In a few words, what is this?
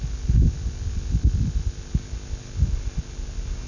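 wind noise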